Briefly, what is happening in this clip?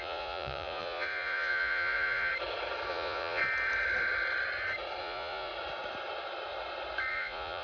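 Emergency Alert System test data bursts played through a radio's speaker.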